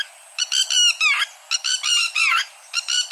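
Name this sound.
lapwing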